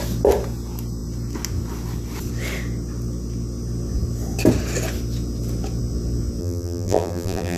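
Handling noise from a foam LARP dagger being turned over in the hands: three short knocks, the loudest about half a second in and two softer ones later, over a faint steady hum.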